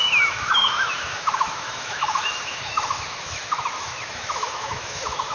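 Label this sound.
animal call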